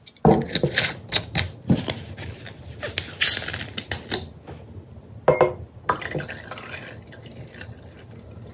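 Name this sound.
deep frying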